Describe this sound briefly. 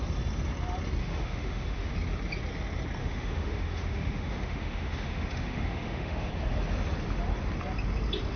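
Busy city street ambience: a steady low rumble of road traffic with indistinct voices.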